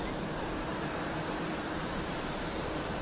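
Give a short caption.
Boeing 777-200ER airliner's jet engines on landing approach, touchdown and rollout.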